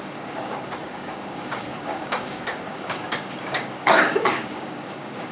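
Chalk writing on a chalkboard: a string of short taps and scratchy strokes as the letters are formed. About three and a half seconds in there is a louder, half-second cough.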